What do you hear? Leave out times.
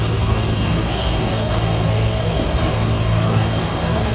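Helicopter heard from inside the cabin with the side door open: a loud, steady low drone of rotor and engine with a thin constant whine above it and an even rush of noise.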